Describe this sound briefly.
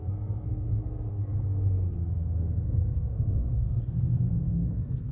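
Car driving along a road, heard from inside the cabin: a steady low rumble of engine and tyres.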